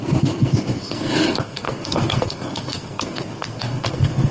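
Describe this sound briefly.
Irregular light clicks and taps from handling a hand hydraulic crimping tool and a cable lug seated in its die.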